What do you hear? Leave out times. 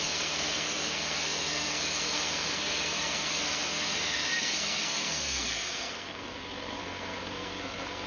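Portable band sawmill cutting through an oak log, its engine running under load with the hiss of the blade in the wood.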